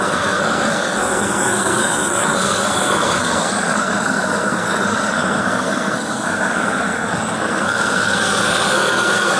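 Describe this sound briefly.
Handheld gas cooking torch burning at full flame with a steady rushing hiss, its flame played along a wooden axe handle to fire-treat it.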